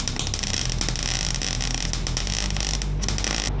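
Arc welding on a beer can: a continuous crackle from the welding arc that cuts off abruptly near the end, over a low steady hum.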